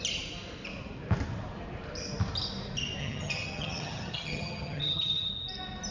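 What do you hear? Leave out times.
Basketball game on a hardwood court in a large, echoing gym: the ball bouncing, short high squeaks from sneakers, footfalls, and players calling out.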